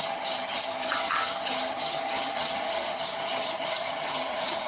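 A wooden spoon stirs dry horsegram seeds in an aluminium kadai, scraping and rattling in repeated strokes. The seeds are being dry-roasted with no oil until they smell fragrant.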